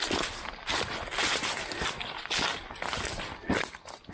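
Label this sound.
footsteps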